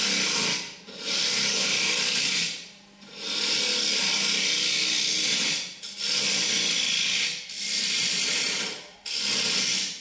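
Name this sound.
wood lathe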